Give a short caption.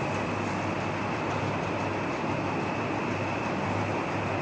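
Steady, even mechanical rushing noise with a low hum underneath, unchanging throughout.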